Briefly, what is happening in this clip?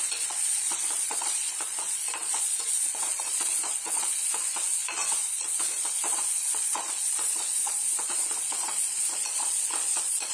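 Onion-tomato masala frying in a metal pot on a gas burner, sizzling steadily while a metal spoon stirs and scrapes against the pot in quick repeated strokes.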